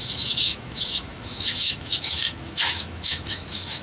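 Glossy photocards sliding against one another and over a wooden tabletop as a hand spreads them: a string of faint, short swishes with a couple of light clicks.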